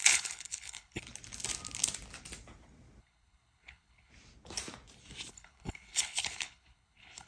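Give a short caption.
Thin plastic wrapper on a sealed Pokémon promo card being torn open and crinkled by hand.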